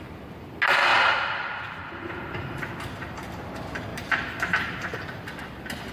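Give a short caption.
Hand tools clicking and clanking on the metal head of a Riello two-stage diesel burner as its side bolts are undone.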